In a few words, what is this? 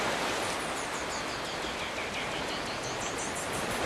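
surf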